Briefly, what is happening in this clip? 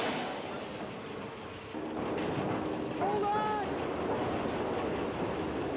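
Wind machines, a jet engine and large fans, blasting a stage set with a loud, continuous rush of simulated tornado wind.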